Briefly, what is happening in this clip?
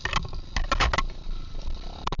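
A trail motorcycle's engine runs while riding a rough dirt track.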